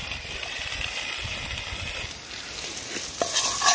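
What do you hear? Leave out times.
Vegetables and mince frying and sizzling in a large black pan over an open wood fire, stirred with a utensil that scrapes and clinks against the pan.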